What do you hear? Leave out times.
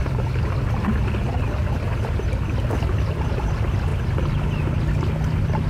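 Shallow water trickling steadily over a low rumble.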